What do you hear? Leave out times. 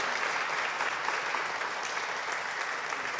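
The last pipe-organ chord dies away in the hall's reverberation.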